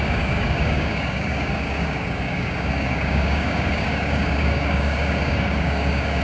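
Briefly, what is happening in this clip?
The diesel engine of a Plus Power VTCM-1500 self-loading concrete mixer running and revving up and down while its hydraulic loading shovel is worked, with a whine that rises and falls in pitch.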